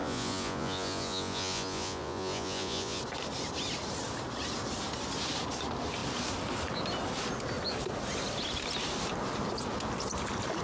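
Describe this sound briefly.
Steady outdoor background hiss at the waterside, broken by a few sharp clicks.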